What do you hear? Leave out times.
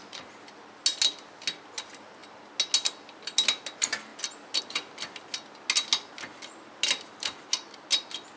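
Hand ratchet wrench clicking in short bursts of clicks as the lug nuts are run down on a truck's front wheel.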